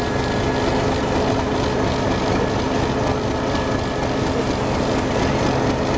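English Electric 1600 class diesel-electric locomotive running steadily close by: an even, loud engine drone with a constant low hum.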